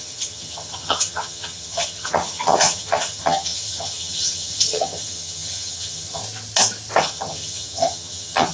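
Wooden spatula stirring and knocking against a non-stick wok of frying onion, garlic and bell pepper, with a faint sizzle. The knocks are irregular, the loudest about six and a half seconds in, and the sound cuts off just before the end.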